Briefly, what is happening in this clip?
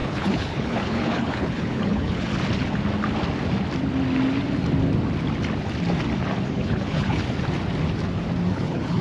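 Small sea waves lapping and splashing against shoreline rocks, with wind across the open water and a faint low hum underneath.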